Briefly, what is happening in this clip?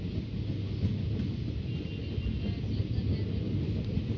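Express passenger train running on the rails, heard from aboard: a steady heavy rumble with the wheels clicking over rail joints, and a thin high squeal now and then.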